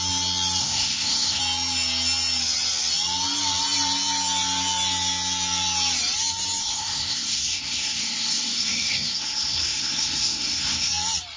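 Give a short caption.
Angle grinder with a cutoff disc running and cutting into an electric motor's copper windings. Its whine dips in pitch several times as the disc bites under load.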